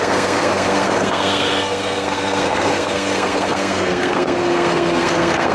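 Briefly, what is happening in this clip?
Engine of a small open-top GoCar running steadily as it drives through city streets, with a constant drone over road and wind noise.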